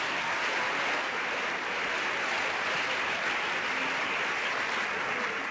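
Audience applauding, a dense, steady clatter of many hands that holds without a break.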